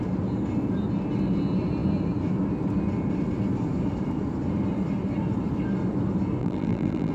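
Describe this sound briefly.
Steady drone of a car cruising at freeway speed, heard from inside the cabin: engine and tyre road noise at an even level.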